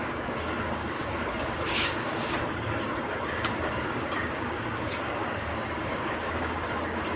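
Glass bangles clinking irregularly and net fabric rustling as the fabric is folded into gathers by hand, over a low steady hum. The sharpest clinks come about three and five seconds in.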